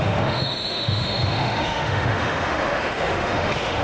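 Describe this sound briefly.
Basketball game in a gym: a ball bouncing on the hardwood floor over the steady echoing noise of the hall.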